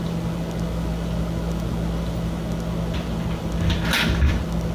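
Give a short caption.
Footsteps and handling at a door.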